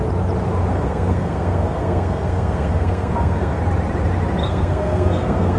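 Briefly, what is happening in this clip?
Distant Boeing 787-8 jet engines at taxi thrust: a faint low rumble with a light whine that grows slowly louder as the airliner taxis closer.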